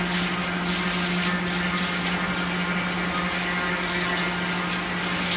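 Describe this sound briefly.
Older rewinding machine for insect glue trap film running at medium speed: a steady motor hum with a strong low tone, overlaid with higher steady whines and scattered light clicks.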